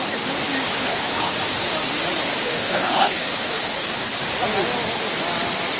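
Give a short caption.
Loud, steady rush of muddy floodwater tumbling through the overflow channel of a lake that is full and spilling over its weir.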